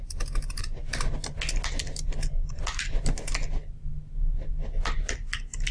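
Typing on a computer keyboard: quick runs of key clicks broken by short pauses.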